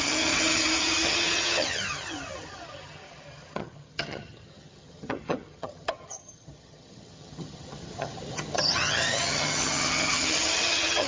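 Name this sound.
miter saw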